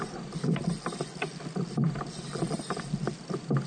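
Irregular light slaps and knocks of water against a plastic kayak hull, several a second, as the kayak moves slowly over calm water.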